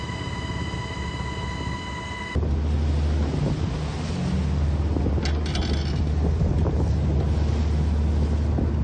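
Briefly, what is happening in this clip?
Sikorsky MH-60T Jayhawk helicopter heard from inside its cabin with the door open: a steady high turbine and gearbox whine over rotor noise.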